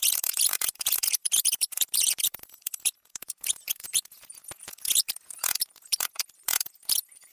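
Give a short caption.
Irregular light clicks, clinks and rattles of metal engine parts being handled on a workbench: a finned air-cooled cylinder, a piston ring compressor and an oil can.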